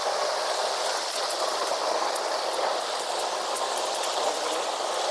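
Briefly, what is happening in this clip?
Steady outdoor rushing noise with faint crackling now and then.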